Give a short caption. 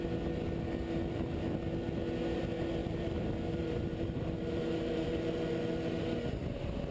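Snowmobile engine running hard at a steady pitch as the sled skims across open water.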